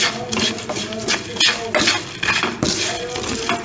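Whole spices being stirred in a metal frying pan as they fry: a steady run of irregular scrapes and rattles of seeds and utensil against the pan.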